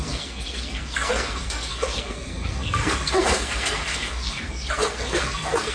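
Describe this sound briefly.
Chickens clucking and chicks chirping in a pig pen.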